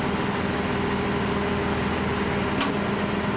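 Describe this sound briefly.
Engine running steadily at a constant speed, with an even drone.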